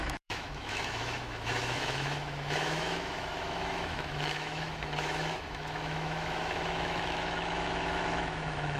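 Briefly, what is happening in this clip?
Heavy engine of a truck-mounted logging machine running steadily with a low throb, with scattered knocks and clanks as logs are yarded in by cable.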